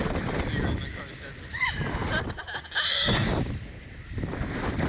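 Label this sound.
wind noise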